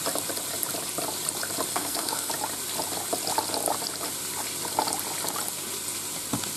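Apple cider vinegar poured in a stream from a bottle into a glass measuring cup of water, splashing as it fills; the pour stops near the end. Under it, a steady crackling sizzle from beef short ribs searing in the pot of a Ninja Foodi on sear mode.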